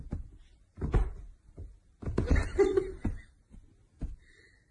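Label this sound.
cat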